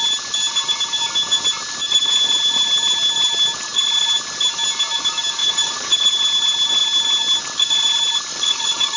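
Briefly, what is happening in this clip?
CNC router spindle running with a steady high whine while a V-bit carves inlay pockets into a wooden cutting board. The cutting sound comes and goes in short stretches as the bit moves into and out of the wood.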